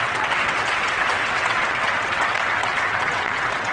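Crowd in the arena stands applauding steadily, beginning to die down near the end.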